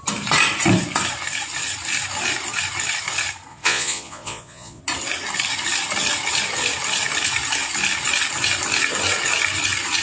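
Wire whisk beating flour into milk in a steel bowl to make a batter: a fast, steady clatter of the wires against the bowl, stopping for about a second around three and a half seconds in, then starting again.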